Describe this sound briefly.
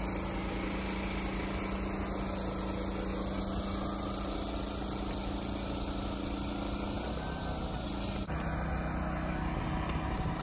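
Unverferth seed tender's conveyor and engine running steadily while soybean seed is loaded into a planter.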